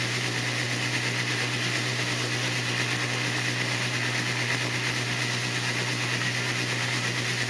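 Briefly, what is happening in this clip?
Steady hiss with a low hum underneath, unchanging throughout, with no distinct event in it: the background noise of an old archival soundtrack.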